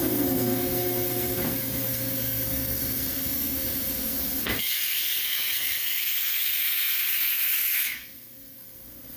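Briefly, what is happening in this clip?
Steady hum and hiss of a powered-up Mori Seiki SL-6B CNC lathe.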